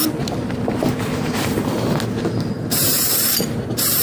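Aerosol can spraying white paint in short hissing bursts: one brief burst at the start, then, after a pause of about two and a half seconds, two more bursts near the end.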